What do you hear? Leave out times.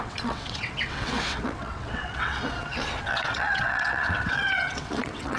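Chickens in the background.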